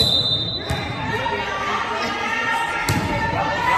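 A referee's whistle blows for just under a second to signal the serve. Then a volleyball is struck sharply about a second in and again about three seconds in. Crowd chatter runs throughout, and the gym echoes.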